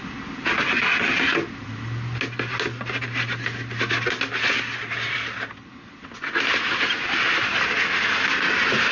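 Plastic being handled: a Lego minifigure rubbed and turned on a plastic Lego baseplate, giving scratchy rubbing in a few stretches and scattered light clicks in between.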